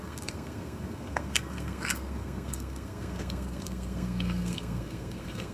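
Close-miked chewing and mouth sounds of a person eating a spoonful of soft food, with scattered short wet clicks over a low steady hum.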